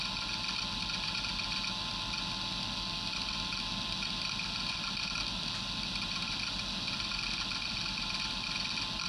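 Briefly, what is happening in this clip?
Areal Technology MD2085 2.5-inch hard drive with glass platters, spinning at about 3000 rpm: a steady whine over a constant hum.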